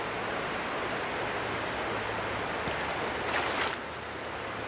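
Shallow, rocky stream flowing, a steady rush of water. A short, louder hiss comes a little before four seconds in.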